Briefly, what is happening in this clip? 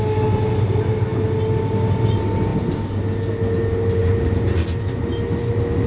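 Traction motors of an MTR East Rail Line MLR electric train, heard from inside the passenger car, whining in a slow steady rise of pitch as the train accelerates. Under the whine runs a steady low rumble from the running gear.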